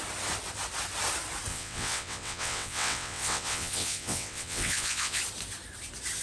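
Hands rubbing face cream into skin, a soft continuous rustling swish with a few light taps near the middle, ending with the hands rubbing the leftover cream in together.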